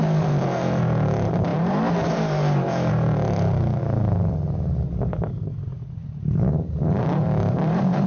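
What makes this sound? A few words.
car engine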